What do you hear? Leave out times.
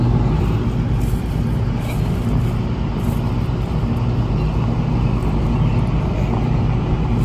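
A steady, low mechanical hum from a machine running continuously, with an even, unchanging pitch.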